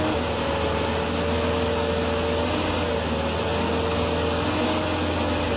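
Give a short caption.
Genie S45 telescopic boom lift running its hydraulics as the boom moves: a steady motor-and-pump whine over a low hum, the pitch wavering briefly a few times as the load on the pump shifts.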